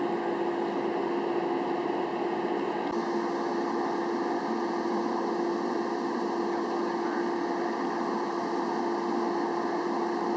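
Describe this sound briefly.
Loud, steady mechanical drone with a constant hum, like engines or equipment idling at an emergency scene. Its tone shifts abruptly a few times.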